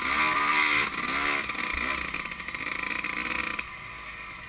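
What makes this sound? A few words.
dirt bike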